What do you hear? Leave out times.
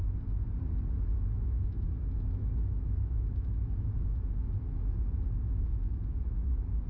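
Steady low rumble and hum inside the cabin of an Airbus A220 taxiing with its Pratt & Whitney PW1500G geared turbofans at low power, with a faint high whine above it.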